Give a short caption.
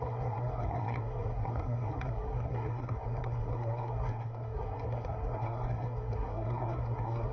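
Steady wind rush and tyre rumble from a bicycle rolling along a paved path, picked up by a handlebar-mounted GoPro, with a few faint ticks from the bike.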